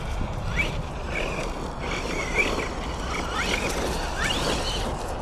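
Wind rumbling on the microphone over a steady hiss, with a bird giving short rising chirps several times.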